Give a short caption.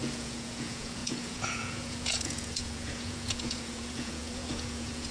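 Scattered small clicks and ticks of a speargun's trigger mechanism, its metal sear and plastic trigger parts being handled and fitted by hand.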